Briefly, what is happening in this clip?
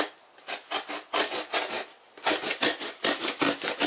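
Corrugated cardboard crackling and creaking as a flattened box is bent and pressed along its folds.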